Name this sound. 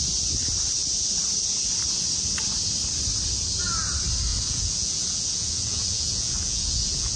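crow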